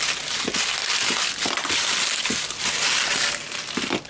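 Plastic courier mailer bag being pulled open and crumpled by hand: a continuous crinkling rustle of thin plastic with small crackles.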